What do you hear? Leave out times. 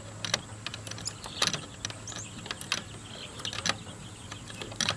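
Chickens clucking.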